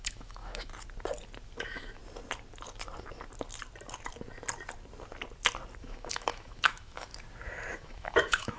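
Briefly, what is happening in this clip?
Close-miked chewing of balut (boiled fertilized duck egg) and fresh herbs, with many small, irregular crunches, clicks and wet mouth sounds.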